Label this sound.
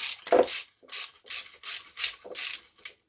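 ratchet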